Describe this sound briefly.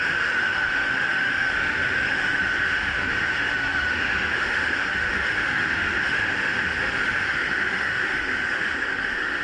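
Dirt bike engine pulling along a dirt track.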